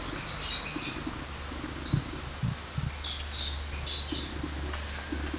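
A dog digging in loose garden soil with its paws to bury a bone: clusters of quick scratching scrapes, with a few soft thumps about one and a half to two and a half seconds in.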